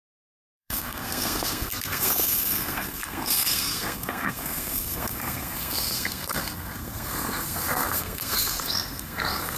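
Hunter rubber rain boots stepping through wet mud: uneven footsteps with wet squelches and sharp clicks, over a steady low rumble. The sound begins about a second in.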